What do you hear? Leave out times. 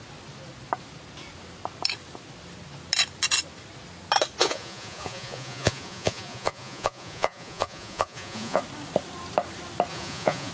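Wooden pestle pounding a fresh spice paste of lemongrass, galangal and turmeric in a mortar.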